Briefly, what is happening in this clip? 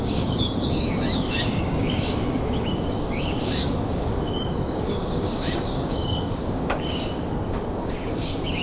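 Several birds chirping and calling in many short, quick notes, over a steady outdoor background hiss.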